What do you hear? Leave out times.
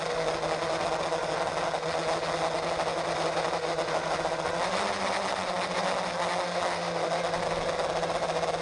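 FPV quadcopter's brushless motors and propellers whining steadily, picked up by the action camera mounted on the quad, with the pitch shifting as the throttle changes.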